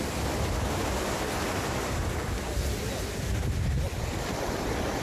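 Sea surf washing and breaking on the shore, with wind buffeting the microphone in low rumbling gusts, strongest about three and a half seconds in.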